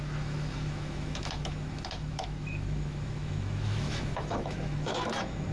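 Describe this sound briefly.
Scattered small clicks and taps from the Juki HZL-NX7 sewing machine as the needle is set to its highest position and the automatic needle threader is worked, over a low steady hum.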